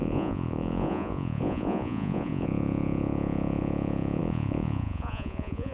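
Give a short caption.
Yamaha YZ250F dirt bike's four-stroke single-cylinder engine being ridden hard, its pitch repeatedly rising and falling as the throttle is opened and closed and gears change.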